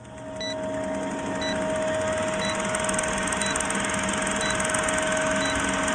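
Old film projector running: a fast, even mechanical clatter with a steady tone underneath and a short high blip about once a second, like a countdown leader's tick. It grows louder over the first couple of seconds.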